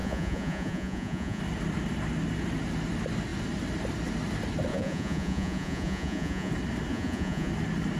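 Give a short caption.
Hunter-class diesel railcar running into the station at low speed, its diesel engine making a steady low drone that slowly grows louder as it nears.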